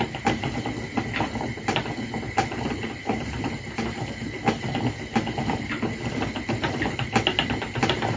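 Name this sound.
spinning wheel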